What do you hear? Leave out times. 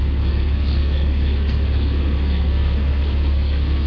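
A steady low outdoor rumble with no gusting, with faint high chirps scattered through it.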